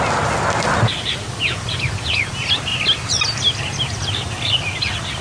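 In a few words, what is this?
birds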